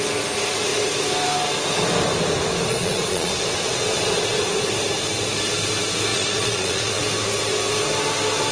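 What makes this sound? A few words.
CNC router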